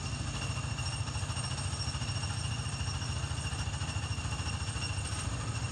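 Small gasoline engine of a Tomorrowland Speedway car running steadily with a rapid low pulsing, heard from the car's own seat as it creeps forward slowly.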